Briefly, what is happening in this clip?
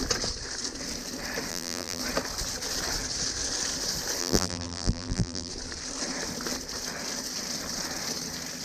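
Mountain bike riding over a wet, muddy dirt trail: a steady wet hiss of tyres and spray.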